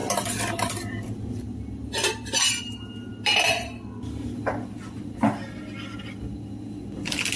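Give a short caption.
Kitchen handling sounds.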